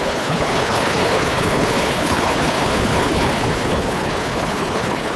sound of the waves
Zoom H2n MS +XY
Taitung County, Taiwan